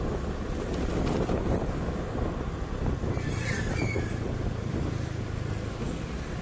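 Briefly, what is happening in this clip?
Wind buffeting the microphone over the steady low rumble of a motorcycle engine and road traffic during a ride.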